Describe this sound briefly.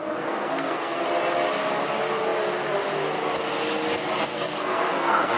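Engines of small saloon race cars, Renault 8s among them, running hard as a group comes through a bend.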